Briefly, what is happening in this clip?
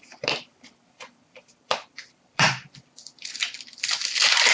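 Foil wrapper of a 2008-09 Upper Deck Series 1 hockey card pack being torn open and crinkled, after a few sharp clicks of cards being handled.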